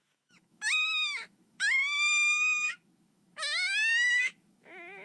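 A dachshund puppy crying behind a gate: four high-pitched, drawn-out whines, the third rising in pitch, the last lower and much quieter.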